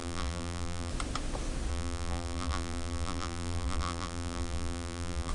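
Scattered clicks of a computer mouse and keyboard, often in quick pairs, over a steady low hum.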